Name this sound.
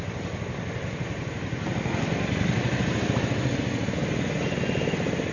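engine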